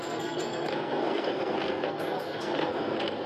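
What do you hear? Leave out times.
Cincinnati machine hobbing the teeth of a steel motorcycle front sprocket, its drive and cutter running with a steady hum.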